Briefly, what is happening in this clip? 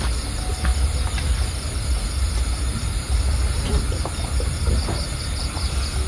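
Crickets and other night insects chirping: a steady high-pitched drone.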